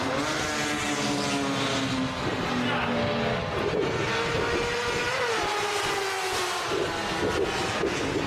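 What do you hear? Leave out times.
Suzuki GSX-R1000 inline-four racing engine revving.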